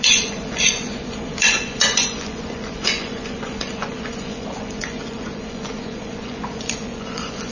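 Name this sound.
spoon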